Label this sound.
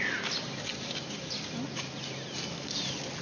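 animal chirp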